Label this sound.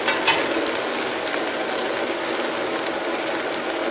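frying pancake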